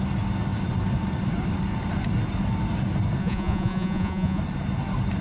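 Cabin noise of a Boeing 757-200 taxiing: a steady low rumble from the idling engines and the rolling gear, with a faint steady hum and a few light clicks from bumps and cabin rattles.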